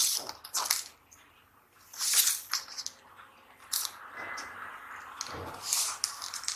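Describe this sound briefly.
Tailor's chalk scratching short marks onto a stiff strip of buckram, with rustling and light knocks as the tape measure and fabric are handled; a series of brief scratches with pauses between.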